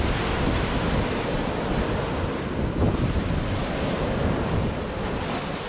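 Surf breaking and washing up the beach at the water's edge, a steady rushing wash, with wind rumbling on the microphone.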